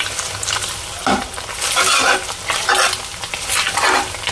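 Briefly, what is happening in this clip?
Egg sizzling as it fries in hot oil in a kadai, while a steel spatula chops it into small pieces. The spatula scrapes and knocks against the pan in irregular strokes over the steady sizzle.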